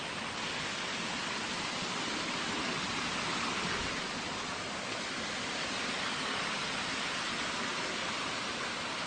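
Water of a forest stream rushing over rock steps and small cascades below a waterfall, a steady rushing noise.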